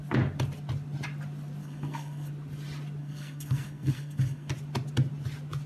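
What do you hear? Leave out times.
Hands kneading and shaping a soft fruit-studded dough into a ball on a floured countertop.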